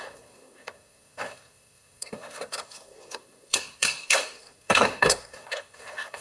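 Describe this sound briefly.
Small hammer striking a punch against the retaining C-clips on a front axle shaft's U-joint caps. It sounds as sharp metal taps in quick groups of two to four.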